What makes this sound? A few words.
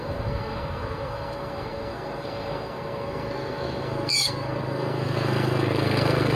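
parrot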